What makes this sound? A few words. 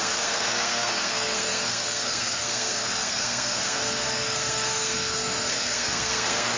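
RC helicopter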